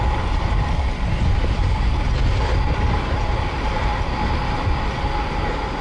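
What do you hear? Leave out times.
Wind buffeting the microphone of a camera mounted on a moving road bike, with the tyres rolling on asphalt, a steady noise that is heaviest in the lows. A faint steady whine sits underneath.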